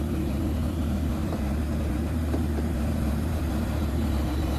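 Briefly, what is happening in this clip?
Truck diesel engine running steadily at low, even revs: a constant low hum that barely changes.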